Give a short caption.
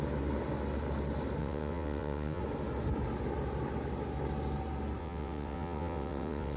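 2018 Bard 2.5-ton wall-hung heat pump starting up in heat mode.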